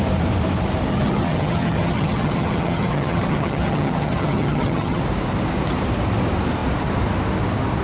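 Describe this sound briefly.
Steady low rumble and hiss of street traffic.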